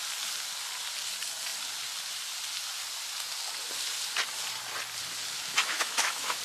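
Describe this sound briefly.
Skirt steak sizzling in skillets over an open log fire, a steady hiss with scattered sharp crackles from the frying fat and burning wood.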